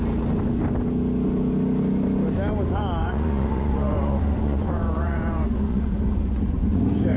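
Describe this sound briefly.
Can-Am Outlander 850 XMR's Rotax V-twin running flat out in high range on its stock CVT clutching at about 65 mph, with wind rushing over the microphone.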